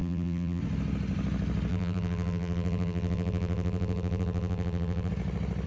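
Aprilia Tuono sport motorcycle with an aftermarket slip-on exhaust idling steadily close by.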